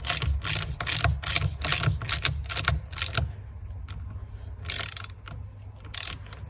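Socket ratchet wrench clicking as a gearbox-mount sleeve nut is run down: a steady run of pawl clicks, about three a second, that stops about three seconds in, then two more single clicks a little later.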